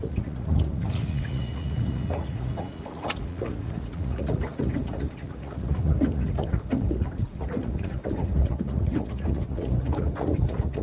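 Wind buffeting the microphone and water slapping against the hull of a small aluminum boat, with scattered small knocks and clicks.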